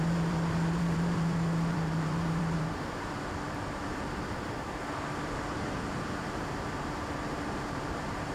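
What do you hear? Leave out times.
Radio-controlled model aircraft's motor and propeller holding a steady hum under heavy wind rush on the onboard microphone.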